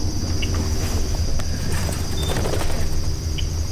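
Steady high chirring of marsh insects, over a low rumble.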